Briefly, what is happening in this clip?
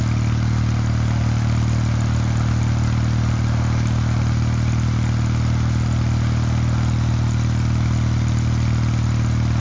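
Kawasaki W800 Street's 773 cc air-cooled parallel-twin engine running through its stock exhaust while riding, holding a steady engine speed.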